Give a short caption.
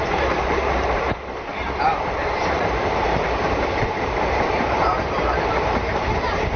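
Passenger train running at speed, heard from an open coach doorway: a loud, steady rumble of wheels on rail with the clickety-clack of the wheels over rail joints and points.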